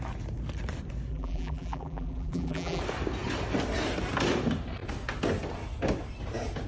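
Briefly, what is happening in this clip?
Iron hand printing press being worked: a run of clunks, knocks and sliding sounds as the paper-covered form is brought under the platen and the bar is pulled to make an impression.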